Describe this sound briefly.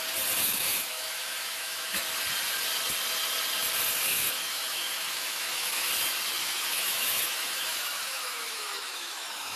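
Handheld angle grinder cutting ceramic floor tile, running steadily with a motor whine and surging louder as the disc bites.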